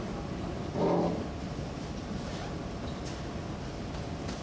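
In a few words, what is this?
room noise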